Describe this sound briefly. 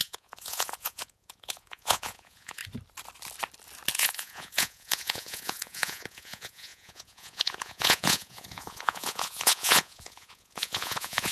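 Paper packaging being torn open and crumpled by hand, in irregular bursts of tearing and crinkling.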